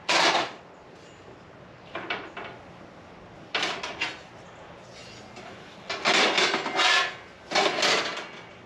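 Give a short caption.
Carbon-steel panels of a Devos High O2 flat-pack fire pit clanking and scraping as they are handled and slotted together.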